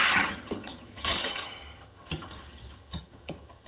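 Plastic salad-dressing bottle being opened and handled: a short noisy rustling burst just at the start, then a few sharp clicks and knocks as the bottle is tipped over the salad bag to pour.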